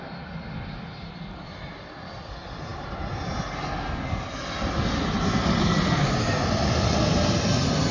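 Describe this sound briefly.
Jet airliners passing low overhead on landing approach. The engine noise swells to a loud peak with a whine sweeping in pitch as each one goes over.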